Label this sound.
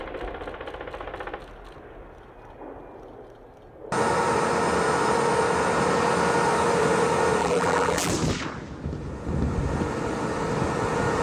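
tank gun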